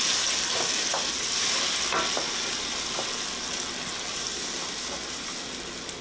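Tomato sauce with rendered guanciale sizzling in a skillet as a wooden spoon stirs it, with a few light knocks of the spoon against the pan. The sizzle slowly dies down.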